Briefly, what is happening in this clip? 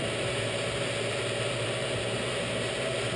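Rental go-kart engines idling steadily while the karts wait in the pit lane.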